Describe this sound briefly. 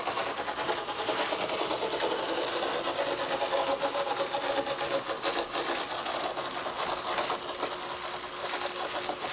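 A magnetic sand drawing machine running: its motor-driven gear train gives a steady mechanical whir with fast, fine ticking from the meshing teeth.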